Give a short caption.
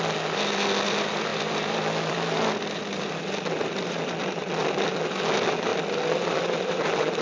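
Dirt-track race car's engine heard from inside the cockpit, running hard under racing load with loud wind and rattle. The engine note eases off briefly and picks back up several times.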